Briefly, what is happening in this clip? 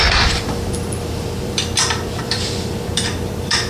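Metal Allen key clinking against bolts and the bench frame as the leg bolts are tightened by hand.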